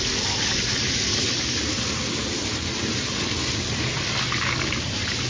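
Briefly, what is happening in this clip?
Water from a garden hose spraying against a car's wheel and body panels and splashing onto paving stones, a steady rushing hiss that shifts as the jet is moved over the car.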